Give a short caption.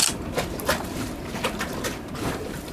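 A background hiss with scattered clicks fades away slowly.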